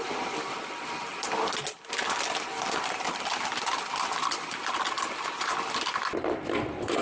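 A thin plastic drink bottle being cut with a utility knife: rapid crackling and clicking as the blade saws through the plastic, with a brief pause about two seconds in.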